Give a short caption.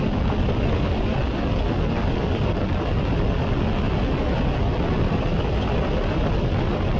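BMW K 1600 GT motorcycle cruising steadily at highway speed: the inline-six engine's low drone under a constant rush of wind, with no change in speed or gear.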